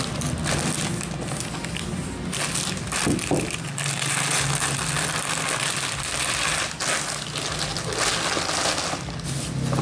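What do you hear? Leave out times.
Plastic packaging wrap crinkling and rustling as a riflescope is unwrapped.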